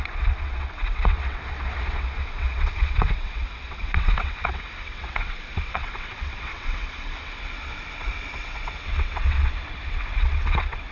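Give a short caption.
Wind rumbling on the microphone while riding over a rough dirt road.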